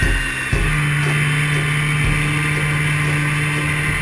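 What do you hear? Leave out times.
Snowmobile engine running at a steady speed with track and wind noise, heard from the rider's seat.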